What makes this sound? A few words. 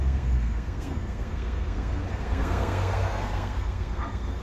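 bus engine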